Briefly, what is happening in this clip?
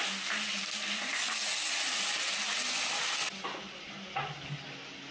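Pre-boiled chicken pieces sizzling as they fry in hot oil with onions in a metal pot.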